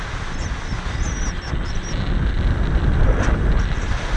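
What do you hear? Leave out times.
Wind rushing over the onboard camera's microphone on a ParkZone T-28 Trojan electric foam RC plane in flight, mixed with the whine of its electric motor and propeller.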